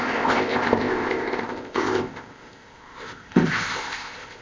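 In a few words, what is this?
wheelbarrow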